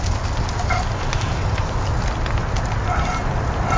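Campfire coals crackling with scattered sharp clicks over a steady low rumble. A few short ringing clinks come near the end.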